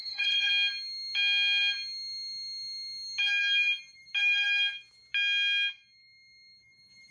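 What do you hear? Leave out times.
System Sensor MASS24LO fire alarm sounder set to 800 Hz, sounding the temporal code-3 pattern.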